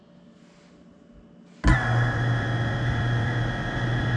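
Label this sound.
drone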